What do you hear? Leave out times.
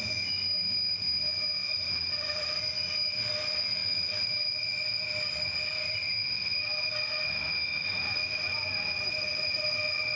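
Steel wheels of autorack freight cars squealing against the rails as they roll around a tight curve: a steady, high-pitched squeal made of several held tones over the rolling noise of the train.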